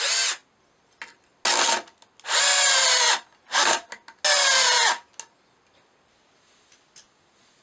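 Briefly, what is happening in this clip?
Cordless drill/driver driving long wood screws into pine, in a dozen or so trigger bursts, some short and some longer, with quiet gaps between. In the longer runs the motor's whine falls in pitch as each screw bites and draws tight.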